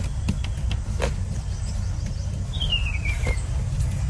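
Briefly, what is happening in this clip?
Outdoor background noise.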